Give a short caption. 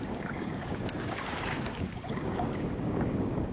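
Wind buffeting the microphone over choppy lake water, with waves lapping and a few faint clicks.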